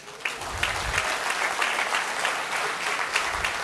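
Large audience applauding. The clapping builds up about half a second in and then carries on steadily.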